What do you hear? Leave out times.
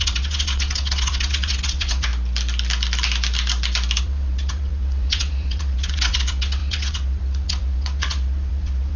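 Typing on a computer keyboard: irregular bursts of keystrokes separated by short pauses, as lines of code are entered.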